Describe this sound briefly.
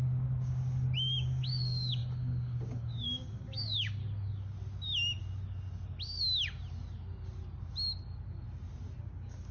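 Handler's shepherd's whistle giving commands to a working sheepdog.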